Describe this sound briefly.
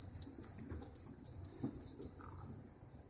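A small bell on a kitten's collar jingling rapidly and high-pitched while the kittens scamper on carpeted stairs.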